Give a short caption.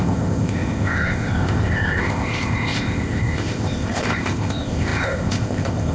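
Several sharp clicks and light knocks as a clay cooking pot is handled on a portable gas stove.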